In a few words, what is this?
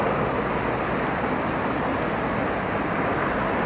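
ocean waves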